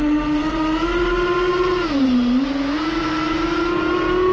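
DJI FPV quadcopter's motors and propellers whining in flight. The pitch rises, dips briefly about two seconds in as the throttle drops, then climbs again and holds steady.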